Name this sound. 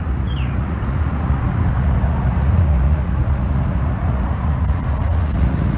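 spray can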